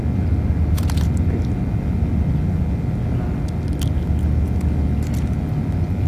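A steady low rumble, with a few short metallic clicks as the fish grip holding a false scorpionfish is handled.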